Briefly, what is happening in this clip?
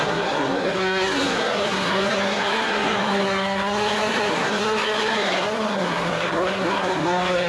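Several four-cylinder Super Stock race cars running laps together, their engine notes overlapping and rising and falling in pitch as they accelerate and ease off.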